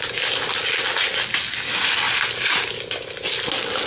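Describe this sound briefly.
Plastic wrapping crinkling and crackling as it is handled and pulled off a small diecast car, with many small crackles throughout.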